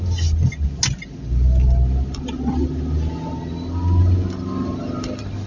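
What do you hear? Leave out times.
A car driving on a wet road, heard from inside the cabin: an uneven low rumble from the engine and tyres, with faint rising whines as it picks up speed.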